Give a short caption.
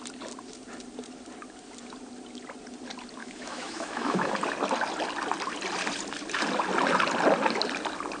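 Canoe paddle strokes.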